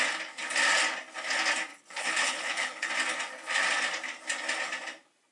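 Hand-worked rope-twisting rig whirring in repeated strokes, a little faster than one a second, as it twists fine thread into cord. It stops abruptly about five seconds in.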